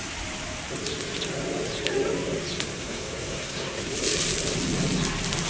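Wood fire crackling under a cooking pot with scattered sharp pops, and a dove cooing in the background. About three and a half seconds in, the pot lid is lifted and a steady, louder hiss of boiling water and steam sets in.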